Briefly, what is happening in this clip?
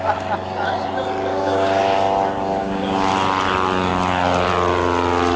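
Piper Super Cub's piston engine and propeller running hard in flight with a steady pitch. The sound swells as the plane passes low.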